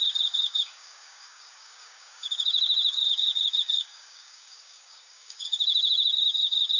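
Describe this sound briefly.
A field cricket chirping.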